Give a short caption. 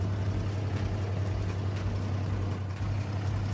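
Diesel engine of a wooden abra water taxi running steadily under way, a constant low drone heard from on board.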